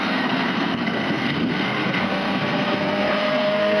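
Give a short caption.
Eurocopter AS350 B2 helicopter running on the ground with its Turbomeca Arriel turboshaft engine and main rotor turning: a steady loud rush, with a turbine whine that slowly rises in pitch at times.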